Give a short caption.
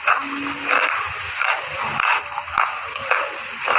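Close mouth sounds of chewing a thick, dry slate pencil: a steady run of irregular, gritty crunches and small clicks as it is ground between the teeth.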